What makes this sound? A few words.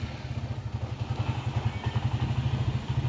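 motorcycle engine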